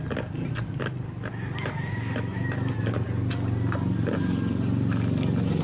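Ice being crunched between the teeth, a string of sharp cracking snaps, over the low hum of a vehicle engine that grows steadily louder as it approaches.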